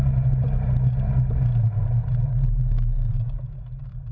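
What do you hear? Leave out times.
Arctic Cat Wildcat Sport side-by-side's 700cc twin-cylinder engine running under way, the engine note rising and falling with the throttle over rough trail.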